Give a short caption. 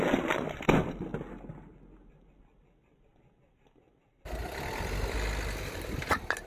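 Car tyre rolling over a sealed snack packet on asphalt.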